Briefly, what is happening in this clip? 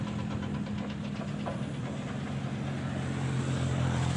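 Motor-vehicle engines running.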